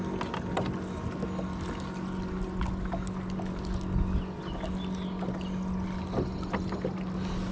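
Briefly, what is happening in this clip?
Electric trolling motor on a bass boat running with a steady, even-pitched hum, with a few short sharp clicks here and there.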